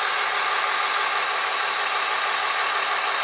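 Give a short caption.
Steady idling truck engine sound, an even low-level hum that does not change, laid over a plastic toy dump truck that has no engine of its own.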